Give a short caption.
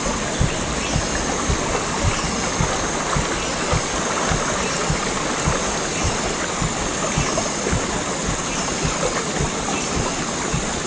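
Shallow river running over stones in riffles: a steady rush of water with faint regular ticks.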